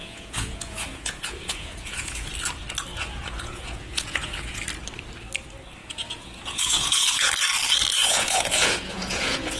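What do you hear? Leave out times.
Kittens crunching and chewing pieces of Kurkure, a crisp corn-puff snack, in irregular bursts of crackly crunching.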